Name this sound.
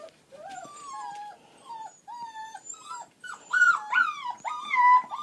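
puppy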